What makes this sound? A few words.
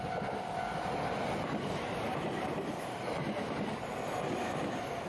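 level crossing bell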